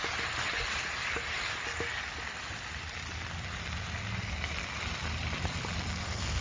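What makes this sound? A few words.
frying chicken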